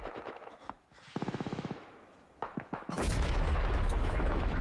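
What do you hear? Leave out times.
Machine-gun fire.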